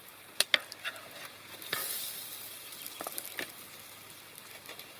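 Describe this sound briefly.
Soft clicks and scrapes of a spoon shaping greens patties.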